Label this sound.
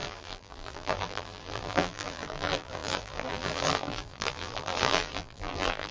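gift wrapping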